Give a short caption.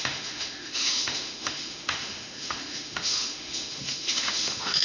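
Hands handling slime and its containers at a table: scattered light clicks and taps.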